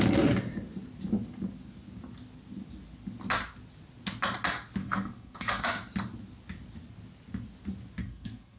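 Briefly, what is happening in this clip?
Irregular plastic clicks, taps and handling noise from a 3D-printed magwell being fitted to an airsoft Glock frame and fixed with a small Allen key and screw. A few louder scraping bursts stand out.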